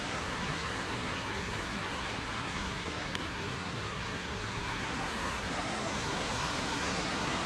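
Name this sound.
waterfall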